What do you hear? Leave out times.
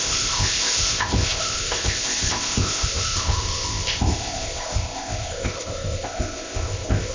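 Chopped onions frying in hot oil in a nonstick pan, with a steady sizzling hiss throughout. A spoon stirring them through the oil adds small scrapes and clicks.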